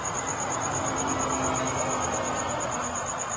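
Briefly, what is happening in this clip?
A cricket chirping in rapid, even pulses at one high pitch, over a steady broad rushing noise underneath.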